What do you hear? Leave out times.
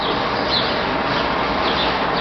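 Small birds chirping, with short high calls scattered through a steady background hiss.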